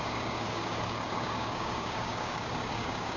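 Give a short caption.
The International 4300's DT466 diesel engine idling steadily.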